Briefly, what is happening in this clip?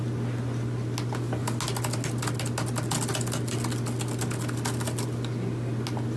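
Typing on a laptop keyboard.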